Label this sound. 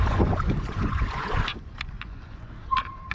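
water splash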